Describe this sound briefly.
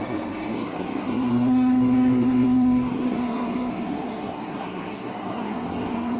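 Truck-mounted crane's engine and hydraulics running as it lifts a steel gangway.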